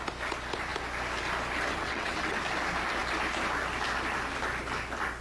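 Audience applauding: a few separate claps at first, quickly building into full, even applause that thins out near the end.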